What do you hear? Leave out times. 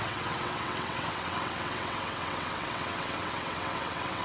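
A 2013 BMW R1200GS Adventure's boxer-twin engine starts and catches at once.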